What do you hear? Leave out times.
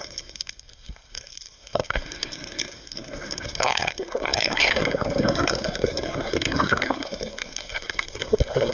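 Water sloshing and gurgling around an action camera at and just under the surface, with irregular splashes and sharp knocks against the camera.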